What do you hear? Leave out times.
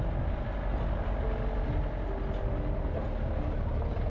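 Open safari jeep's engine running as it drives, a steady low rumble.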